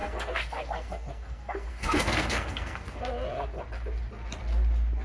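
Domestic chickens, a gamecock rooster and hens, clucking softly with short scattered calls. There is a brief rustling burst about two seconds in, over a steady low rumble.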